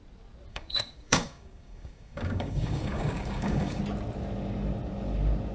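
Privileg Dynamic 6610 CN washing machine being started: a short high beep from the control panel and a sharp click, then a low hum as the inlet valve opens and water runs in to fill the machine.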